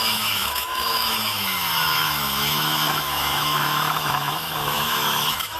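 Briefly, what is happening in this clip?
Milwaukee cordless angle grinder cutting through a steel padlock shackle with a cut-off disc: loud metal grinding.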